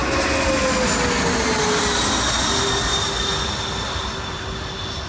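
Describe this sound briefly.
Twin-engine regional jet passing low overhead on its landing approach.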